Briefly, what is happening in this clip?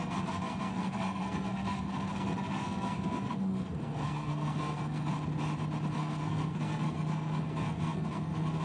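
Abarth 500C Esseesse's turbocharged 1.4-litre four-cylinder engine under full-throttle acceleration, heard from inside the cabin. The engine note climbs steadily through the revs in each gear.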